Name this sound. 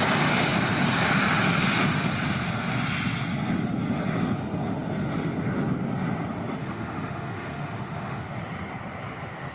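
jet airliner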